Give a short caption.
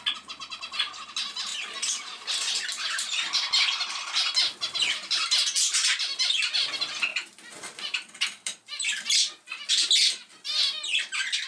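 Budgerigars and Java sparrows calling.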